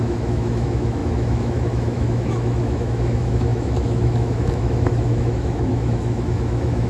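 Amtrak train of bi-level Superliner cars standing still, its machinery running with a steady low hum.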